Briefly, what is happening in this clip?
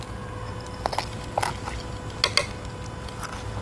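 Crunching and scraping of a fresh jalapeño being cored from the inside with a metal corer as the seeds and veins are scraped out.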